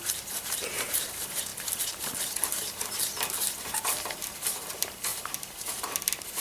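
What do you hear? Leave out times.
Light, irregular clicks and taps of a small hand screwdriver turning a screw into a metal part in a car's engine bay.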